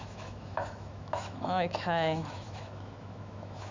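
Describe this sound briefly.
A chef's knife dicing tomato on a wooden chopping board: a quick, even run of light knife taps on the board.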